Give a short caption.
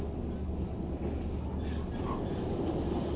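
An MTR SP1900 (IKK) electric multiple unit running at speed, heard from inside the passenger car: a steady rumble of wheels on rail and running gear.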